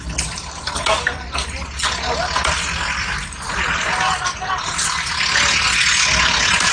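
Large fish-cutting knife chopping through rohu fish into a wooden log chopping block: three sharp chops at uneven intervals, a second or more apart, over steady background noise with distant voices.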